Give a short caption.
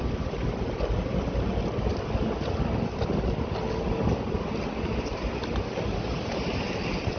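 Wind buffeting the microphone: a steady low rumble, with faint scattered clicks above it.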